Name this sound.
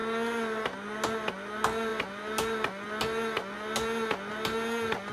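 toy blaster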